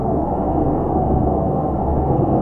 North Pier Light, South Haven, Michigan, USA - North Pier Light
Geophone recording from North Pier Light. Very windy. Waves crashing over pier.